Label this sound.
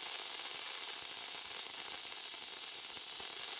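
compressed air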